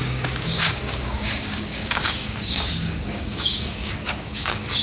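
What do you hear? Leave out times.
Light scattered taps, knocks and shuffles as a baby monkey crawls over a plastic mat and bumps plastic toys.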